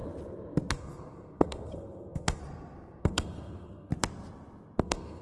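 Sharp echoing knocks at a slow, even pace, mostly in close pairs about one pair a second, each dying away in a reverberant tail.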